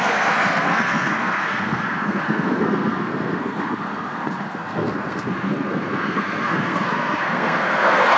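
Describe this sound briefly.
Highway traffic: a steady rush of tyre and engine noise from cars going by on the road, swelling as a vehicle passes.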